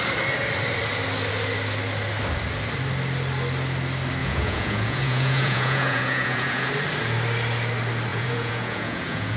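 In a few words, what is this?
go-kart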